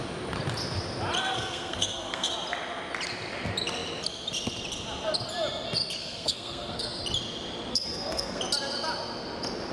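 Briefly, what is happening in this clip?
Live pickup basketball game sound on a hardwood court in a large gym: a basketball bouncing, sneakers squeaking in short high chirps, and players calling out, all echoing in the hall.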